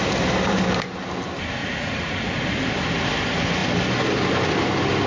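Mazda car engine idling steadily, the idle that makes the driver's seat shake. About a second in the sound drops suddenly to a quieter, even hum.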